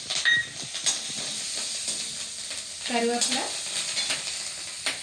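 Green chillies frying in hot oil with a mustard-seed and dal tempering in a kadai: a steady sizzle while a steel spatula stirs, with a few sharp clicks.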